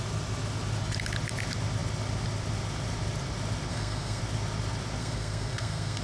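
Steady low hum of a running motor, with a brief cluster of faint clicks about half a second in.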